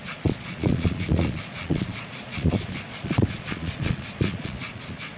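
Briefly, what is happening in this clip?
Bristle hand brush scrubbing the face of a gravestone.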